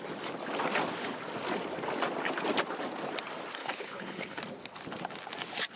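Small waves slapping and lapping against the fiberglass hull of a Robalo R200 center-console boat sitting on open water, with many short irregular splashes, while wind buffets the microphone.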